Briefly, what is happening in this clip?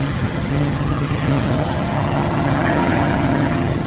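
New Holland TX36 combine harvester running steadily as it harvests wheat, a continuous engine and machinery drone.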